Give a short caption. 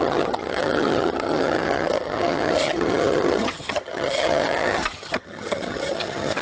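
Skateboard wheels rolling on smooth concrete, a steady rushing noise broken by sharp clacks of the board striking the ground. The sound cuts off abruptly several times and picks up again.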